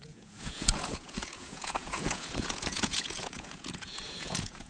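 Irregular crunching and rustling from movement on the snow-covered ice, starting about half a second in, with one sharp crunch about a second in.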